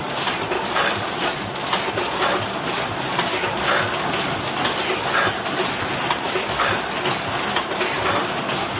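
Letterpress printing press running: a steady metallic clatter of clicks and knocks, with a heavier clank repeating about once a second as the press cycles.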